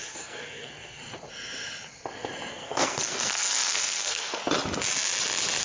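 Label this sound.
firework battery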